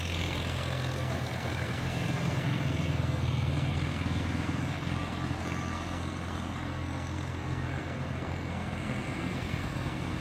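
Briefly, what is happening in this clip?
Road traffic on a wet road.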